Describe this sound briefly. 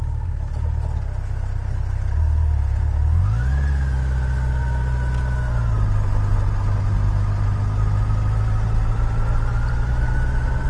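Touring motorcycle engine running as the bike is ridden along an unpaved gravel lane. The revs rise and fall with the throttle.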